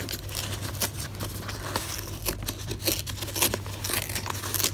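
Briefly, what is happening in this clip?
A brown paper envelope being torn open by hand: irregular rips and crinkling of the paper.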